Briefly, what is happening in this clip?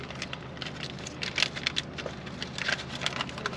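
Plastic crinkling and clicking as the shrink-wrap seal and cap of a plastic spice-shaker bottle are peeled and twisted open: a run of small, irregular clicks over a low steady hum.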